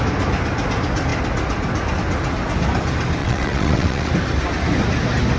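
Heritage diesel train running, a steady low rumble with faint clicking from the rails.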